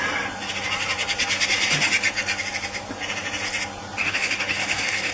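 Magpie giving a harsh, rapid chattering rattle of about eight notes a second, in two long runs with a short break about three and a half seconds in. It is the alarm chatter of a magpie seized and pinned down by a hawk.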